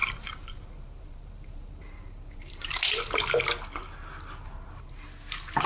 A series of lightly splashing water in my face. Starts with a small amount of water cupped in my hand and then applying it on my face over a sink. This was a single long clip with me refilling my hands but I chopped all that out leaving only the splashes for the most part